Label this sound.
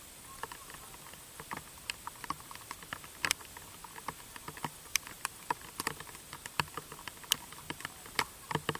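clicks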